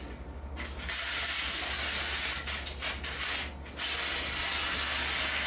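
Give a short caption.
Phone book paper rustling and scraping as it is drawn against a katana blade, in two long passes with shorter scrapes between them. The blade's factory edge is dull.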